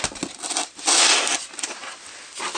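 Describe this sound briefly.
Pieces of laminated furniture chipboard being handled on a workbench.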